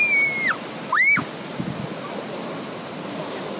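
A young boy's long, high-pitched shout of triumph, held steady, then a short high yelp about a second in; after that, steady ocean surf.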